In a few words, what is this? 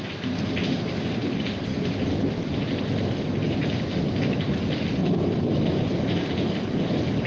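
thunderstorm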